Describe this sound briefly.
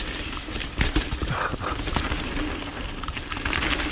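Wind buffeting the camera's microphone as a fat-tyre mountain bike rolls fast down a dirt trail, with tyre noise, rattles and knocks from the bike over bumps, and a steady low hum underneath.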